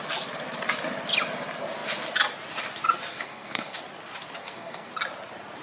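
Many short, high-pitched animal calls and squeaks, scattered irregularly and loudest around one to two seconds in, over a faint steady outdoor background.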